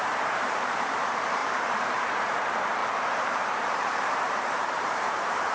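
Steady city street ambience: an even, continuous rush of traffic noise with no single vehicle or event standing out.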